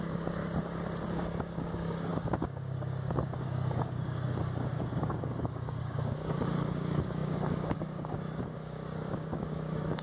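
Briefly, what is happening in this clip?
Motorcycle engine running under way, its pitch shifting with the throttle.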